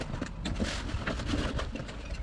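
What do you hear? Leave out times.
Rustling and scattered clicks and knocks as orange waterproof bib-and-brace fishing trousers are pulled on and their straps adjusted, over a steady low rumble.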